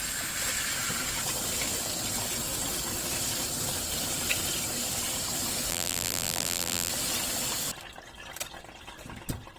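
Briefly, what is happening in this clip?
A kitchen tap running into a stainless steel sink in long steady spells, with water swishing and sloshing between them as rice is rinsed by hand in a pot. There are occasional knocks of a pot and utensils.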